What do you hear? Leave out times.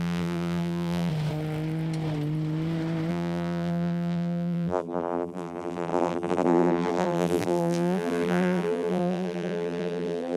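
Small 1.0-litre three-cylinder rally cars (Toyota Aygo, Peugeot 107) driven flat out one after another on a loose gravel stage. The engine note rises and falls with gear changes and throttle lifts, and the tyres scrabble over the gravel.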